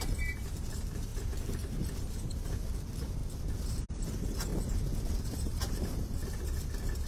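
Tourist road train running along a town street, heard from its open carriage: a steady low rumble of the tractor unit and the carriage with light rattles. The sound cuts out completely for an instant about halfway, then returns.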